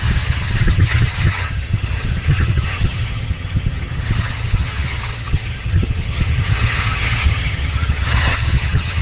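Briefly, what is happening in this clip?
Wind buffeting an action camera's microphone during a ski run, with the hiss of skis sliding and scraping over packed snow.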